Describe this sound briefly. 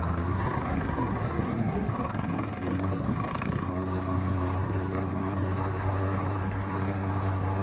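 Swaraj 855 tractor's diesel engine running steadily at low revs, heard close up from the driver's seat.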